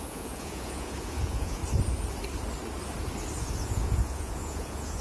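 Small river running steadily over a shallow riffle, with wind buffeting the microphone and a few faint, high bird chirps.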